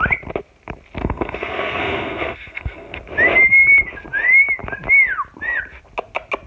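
Cockatiel whistling a short phrase of rising-and-falling notes, followed by a quick run of sharp clicks, about eight a second.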